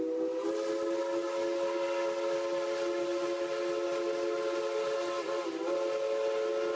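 Steam locomotive's chime whistle blowing one long, loud chord of several notes. It wavers briefly about five seconds in, then cuts off sharply.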